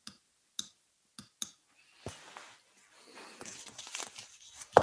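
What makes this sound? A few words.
computer clicks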